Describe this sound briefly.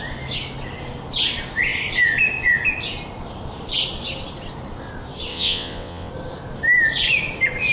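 Songbirds chirping and singing.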